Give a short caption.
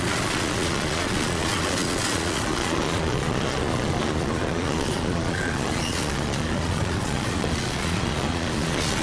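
Intermodal freight cars loaded with semi-trailers and containers rolling past close by: a steady, loud rumble and clatter of steel wheels on the rails.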